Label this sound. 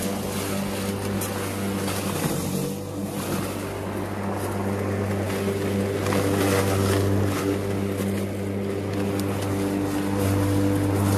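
lawn mower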